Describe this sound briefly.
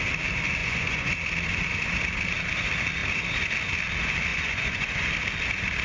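Motorcycle riding at highway speed, heard from the bike: steady wind rush over the microphone with the engine running underneath.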